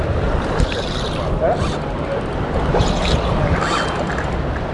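Steady rushing noise of river water, with one sharp knock a little under a second in.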